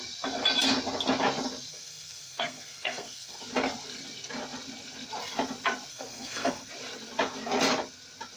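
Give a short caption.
Wooden spoon stirring and knocking against an aluminium cooking pot over a steady sizzle of thick tomato-and-spice beef stew.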